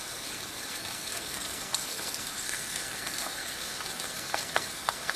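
Flour-coated mushrooms frying in butter in an electric skillet: a steady sizzle, the mushrooms nearly done. A few light clicks come near the end.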